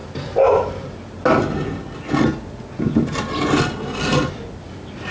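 Wooden boards scraping and rubbing against wood as lumber is slid into place by hand, in several separate strokes. There is one sharp wooden knock about one and a half seconds in.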